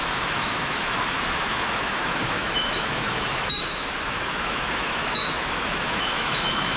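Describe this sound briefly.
Steady rush of flowing water, with a small bell tinkling in short, irregular chimes over it.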